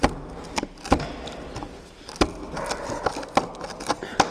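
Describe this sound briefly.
Steel screwdriver blade scraping and prying inside a plastic circuit breaker housing, a dense run of scratchy clicks and scrapes as black debris is knocked out.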